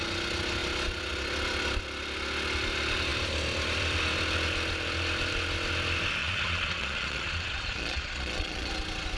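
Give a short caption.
Go-kart's small petrol engine running hard on a lap, its pitch rising several times and dropping off in between, over heavy wind rumble on the microphone.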